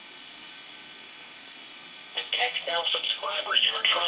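An open telephone line hissing steadily, then about two and a half seconds in a voice comes over the phone line, thin and cut off in the highs.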